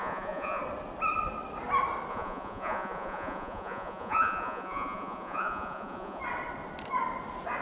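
Deer-hunting dogs barking and baying while running a deer, a string of short pitched barks, some overlapping, over a steady hiss of wind and rain.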